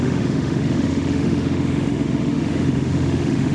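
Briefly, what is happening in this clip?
Supermarine Spitfire T9's Rolls-Royce Merlin V12 engine and propeller running at low taxiing power as the aircraft taxis.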